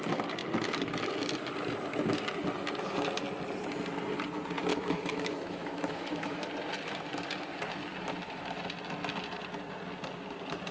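Model of LNER steam locomotive 2577 'Night Hawk' running along the track: a steady rattling hum with frequent clicks, fading slightly as it moves away.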